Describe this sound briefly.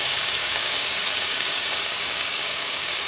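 Smash burgers frying on a flat-top griddle under an aluminium foil pan.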